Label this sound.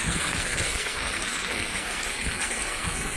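fountain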